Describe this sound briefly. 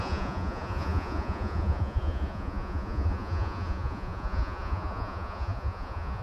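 Boeing 737 airliner's jet engines spooling up for takeoff.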